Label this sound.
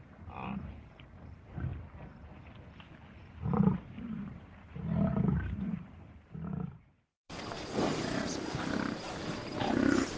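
buffalo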